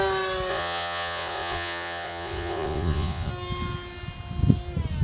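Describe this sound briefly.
Electric motor and propeller of a Carbon-Z Scimitar RC flying wing whining as it flies overhead. The pitch slides up and down with each pass.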